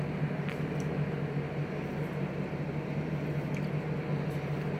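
Steady low mechanical hum of room machinery, with a few faint ticks.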